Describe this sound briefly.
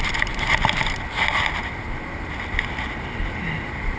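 Conventional trolling fishing reel (Shimano TR series) being cranked by hand.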